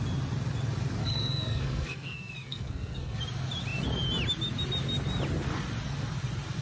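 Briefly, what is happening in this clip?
A group of small motorcycles riding together, their engines running, with heavy wind rumble on the phone's microphone from riding.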